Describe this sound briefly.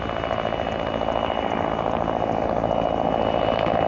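PZL Mi-2 helicopter approaching.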